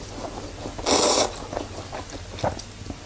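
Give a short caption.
Close-up slurping of kimchi ramen noodles: a softer slurp.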